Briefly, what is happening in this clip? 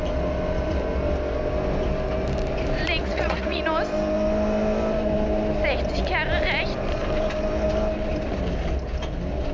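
Suzuki Swift Sport rally car's 1.6-litre four-cylinder engine at full stage pace, heard from inside the cabin: the engine note climbs as it revs out through the gears and drops each time the driver shifts or lifts for a corner, over and over.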